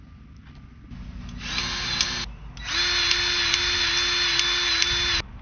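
A cordless power tool's motor runs steadily in two bursts: a short one just under a second long, then a longer one of about two and a half seconds.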